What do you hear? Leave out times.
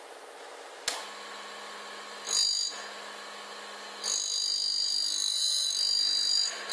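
MR-M3 lathe tool grinder's motor clicking on and running with a steady hum, while a CNC lathe insert is rocked against the spinning grinding wheel: a dozen or so short, high-pitched grinding bursts as the tip touches and leaves the wheel.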